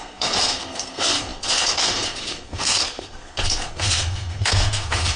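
Shopping cart being pushed along: a run of rattling, scraping noises about every half second, over a low hum that grows louder after about three seconds.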